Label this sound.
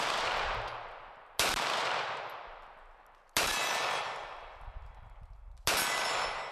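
pistol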